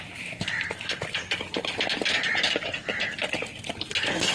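Dog eating from a metal pan, a quick, irregular run of small smacking and clicking sounds from its mouth and the pan.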